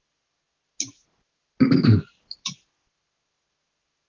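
A person clears their throat after a short spoken 'So', with a brief mouth noise about a second before and two small clicks just after; between these the call audio drops to dead silence.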